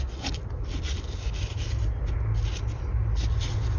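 Soft, scratchy rubbing and rustling of hands handling perilla seeds and garden soil during sowing, over a low steady rumble.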